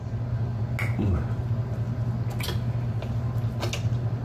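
Eating a sauced chicken wing dipped in ranch: a handful of sharp, wet mouth smacks and clicks while chewing, over a steady low hum.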